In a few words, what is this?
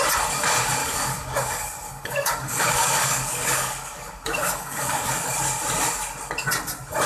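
pile driver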